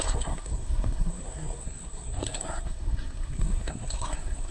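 A few short water splashes as a redfish, held at the surface by a fish grip beside a kayak, flicks its body and tail while being released, over a low rumble.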